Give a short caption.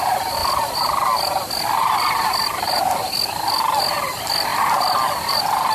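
Dense chorus of many wild animals calling together, overlapping and continuous.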